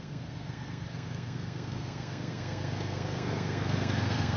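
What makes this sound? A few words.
vehicle engine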